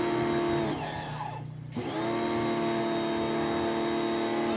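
Kawasaki ACK 302 pressure washer's motor running with a steady whine while water sprays onto a car. About a second in it winds down in pitch and stops briefly. It starts up again about two seconds in, runs steadily, and winds down once more at the end, as the spray gun's trigger is let go and squeezed again.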